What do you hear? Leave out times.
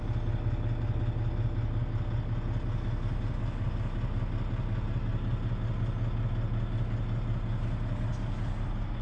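Volvo A40D haul truck's six-cylinder diesel engine running steadily, heard from inside the cab.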